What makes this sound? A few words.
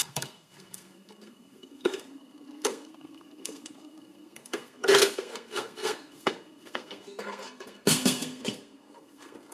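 cordless drill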